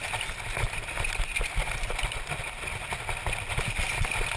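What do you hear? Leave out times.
Mountain bike riding fast down a dirt singletrack, picked up by a GoPro: steady tyre and trail noise over dirt and dry leaves, broken by frequent irregular knocks and rattles from bumps.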